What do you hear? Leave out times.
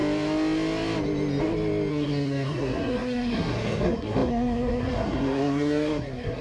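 Racing car engine running hard, its pitch repeatedly rising and falling as it revs up and backs off.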